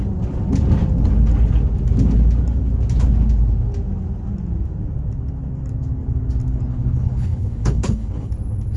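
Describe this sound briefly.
City bus running along in traffic, heard from inside the cabin: a steady low engine and road drone whose pitch drifts slightly.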